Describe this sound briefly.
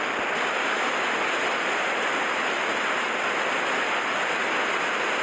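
Steady rush of a rocky mountain stream: water cascading and running over boulders into a pool.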